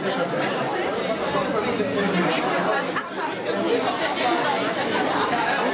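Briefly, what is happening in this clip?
Crowd chatter: many people talking at once, a dense steady babble with no single voice standing out.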